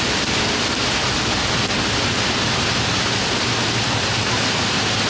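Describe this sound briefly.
Steady rain falling on wet pavement and puddles: a continuous, even hiss.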